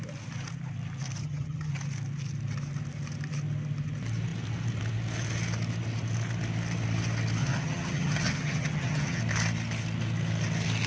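Crinkled aluminium foil rustling and crackling as hands peel open a foil packet, over a steady low machine drone that drops a little in pitch about four seconds in.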